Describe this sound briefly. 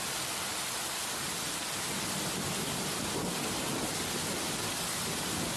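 Heavy rain pouring steadily.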